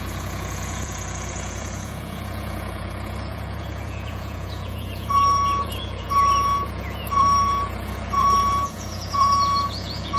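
A steady low engine drone, joined about halfway in by a reversing alarm beeping once a second, each beep about half a second long, as the vehicle backs up.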